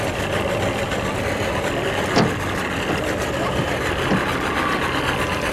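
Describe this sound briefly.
Motorboat engine running steadily at idle.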